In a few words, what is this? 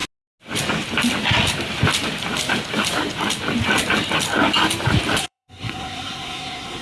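animal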